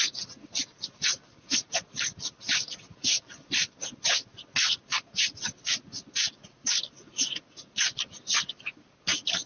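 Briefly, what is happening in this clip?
Gypsy Queen baseball cards being flicked through by hand one at a time and slid off a stack: a dense, irregular run of quick, soft papery flicks and clicks, busiest in a few stretches.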